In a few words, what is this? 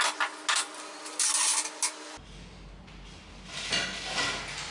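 power drill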